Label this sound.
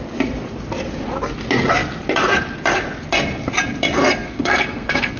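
stirring pan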